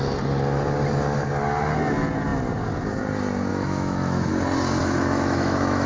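Sport motorcycle engines running loud through a bend, their pitch falling and rising several times as the bikes slow into the corner and accelerate out.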